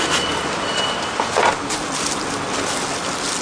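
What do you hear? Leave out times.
A knife sawing through the crisp crust of bread rolls, a scratchy, crackling rasp.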